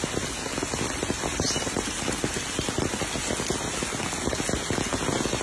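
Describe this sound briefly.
Steady rain falling: an even hiss made of many close, fine drop ticks that keeps on without a break.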